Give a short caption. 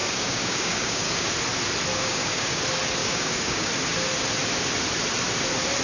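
Steady rushing hiss of falling water from the conservatory's indoor waterfalls.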